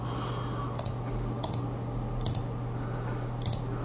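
Computer mouse buttons clicking: four quick pairs of clicks, spaced about a second apart, over a steady low hum.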